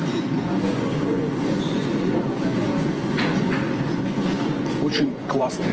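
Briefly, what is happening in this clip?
Steady din of a busy cafe with other diners' voices in the background, with scattered light clinks of metal forks against a plate.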